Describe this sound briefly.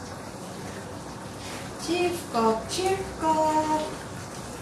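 A woman singing a few notes quietly to herself.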